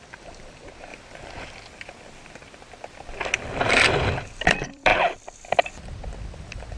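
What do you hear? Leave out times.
Underwater sound around a spearfishing diver: scattered faint clicks and crackles.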